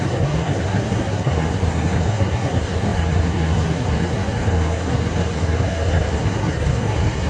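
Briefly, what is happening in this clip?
Steady roar of an Airbus A320's engines heard from inside the cabin, even and unbroken.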